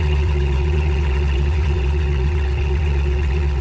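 Cadillac CT5-V Blackwing's supercharged 6.2-litre V8 idling steadily.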